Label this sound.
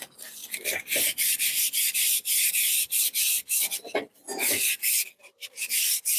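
sandpaper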